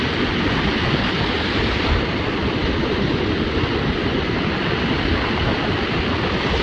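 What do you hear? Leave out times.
Small waves washing steadily onto a sandy beach, with wind on the microphone.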